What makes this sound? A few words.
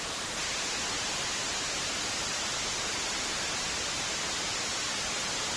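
static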